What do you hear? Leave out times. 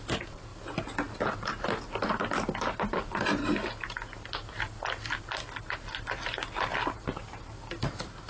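Silicone pop-it fidget toy pieces being handled and laid down on a table.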